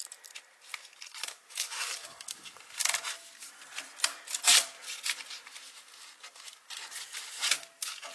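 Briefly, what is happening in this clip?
Small cardboard retail box being opened and emptied by hand: paper tearing, crinkling and rustling, mixed with sharp clicks and taps.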